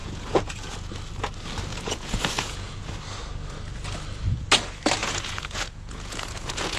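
Rummaging through construction debris: cardboard and plastic rustling and crinkling, broken by sharp knocks and clatters as sheet-metal ductwork pieces are handled. The loudest knock comes about four and a half seconds in.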